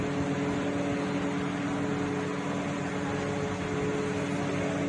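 Steady mechanical hum: a few held tones over an even hiss, with no change or break.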